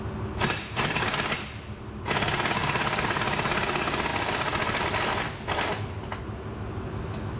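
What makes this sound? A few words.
impact wrench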